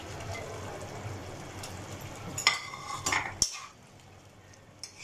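Masala gravy bubbling in a kadhai as fried banana pieces are dropped in and stirred with a metal spoon, which clinks sharply against the pan a few times about three seconds in. After the clinks the bubbling goes quieter.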